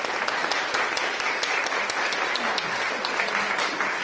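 A large audience applauding, many hands clapping at a steady level.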